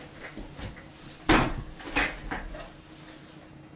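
A few knocks and clacks of things being handled or set down, the loudest about one and a half seconds in, followed by two smaller ones.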